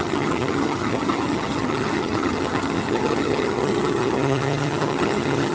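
Water pouring and rushing steadily as it falls through a village stream channel. A faint steady hum joins about four seconds in.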